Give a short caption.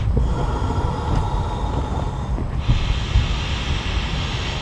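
Air blown by mouth through the inflation tube into the inflatable sponson of a Nautiraid Grand Narak 550 folding kayak, with the sponson being filled as hard as possible.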